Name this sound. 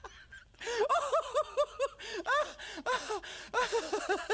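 laughter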